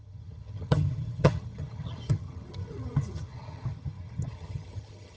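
A football being kicked and bouncing: two sharp thuds about half a second apart half a second in, then a few fainter knocks.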